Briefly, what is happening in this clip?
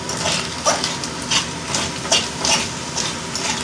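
Metal utensil stirring shrimp scampi in a stainless steel pan, knocking and scraping against the pan at irregular intervals over the sizzle of the food heating on the burner.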